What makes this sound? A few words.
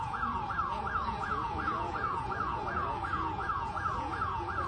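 siren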